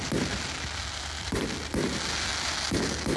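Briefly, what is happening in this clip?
Aerial fireworks display.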